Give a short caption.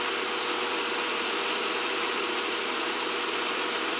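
D51 steam locomotive moving away slowly, with a steady loud hiss of steam and running noise under a steady hum.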